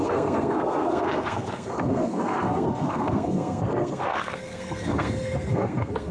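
Wind buffeting the microphone and water rushing and slapping past a motorboat crossing choppy open water, with a faint steady engine hum underneath.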